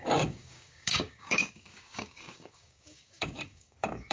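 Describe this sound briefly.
Steel parts and hand tools clinking and knocking together at a vehicle's front wheel hub, in several irregular sharp strikes.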